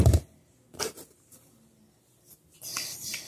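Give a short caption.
A small plastic bubble-solution bottle being flipped.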